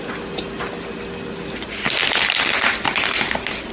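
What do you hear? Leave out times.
Chewing.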